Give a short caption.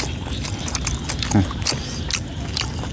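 Close-miked eating: people biting, chewing and tearing at boiled pork cheek, with many short sharp mouth clicks scattered throughout over a steady low background hum.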